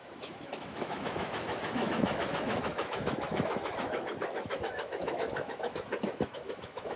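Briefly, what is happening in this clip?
Narrow-gauge passenger train rolling along the track, heard from an open-sided car.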